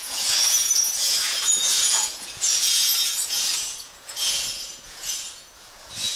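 Broken glass being swept up, the shards scraping and clinking in strokes about once a second.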